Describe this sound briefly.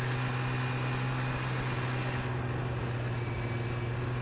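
Yamaha Venture snowmobile engine running steadily while under way.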